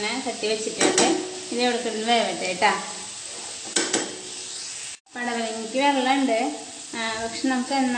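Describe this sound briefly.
Food sizzling in hot oil in a pan, a steady hiss with scattered scrapes and clicks of stirring.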